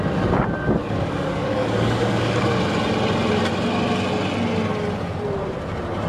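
Large wheel loader's diesel engine running steadily as the machine drives and turns.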